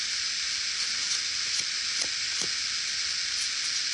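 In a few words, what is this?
hiss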